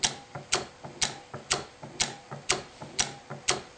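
Homemade reciprocating magnet motor, its coil shuttling along a bar between permanent magnets, clicking steadily about twice a second as the coil hits the magnet at each end and its relays switch it over. The motor is running smoothly.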